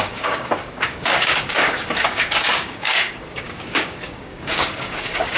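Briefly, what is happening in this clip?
Household handling sounds.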